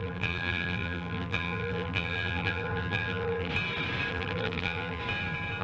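A steam train arriving, its bell clanging in repeated strokes about once a second over the steady rumble of the train. A hiss of steam comes about three and a half seconds in.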